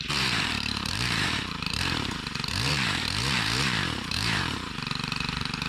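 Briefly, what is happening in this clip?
Gas-powered pole saw's small two-stroke engine: blipped up and down a few times.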